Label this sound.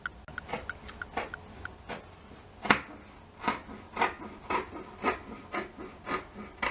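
scissors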